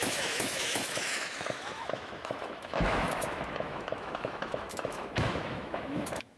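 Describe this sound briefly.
Gunfire in battle: scattered rifle shots cracking throughout.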